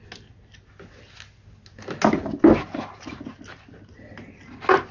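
Scattered clicks, knocks and a short rattle as a Piaggio Sfera NSL scooter's carburettor is worked loose from its intake boot. The loudest knock comes about two and a half seconds in, and another sharp one comes near the end.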